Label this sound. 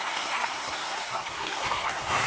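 waves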